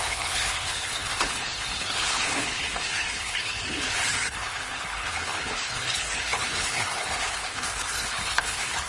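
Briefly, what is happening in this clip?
Chicken pieces sizzling steadily in caramelized brown sugar and oil in a frying pan. A spatula turning them knocks against the pan now and then.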